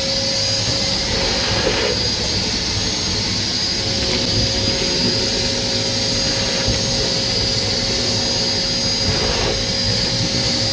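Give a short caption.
Shop vac switched on.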